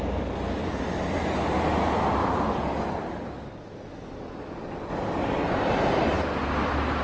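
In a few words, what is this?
car engine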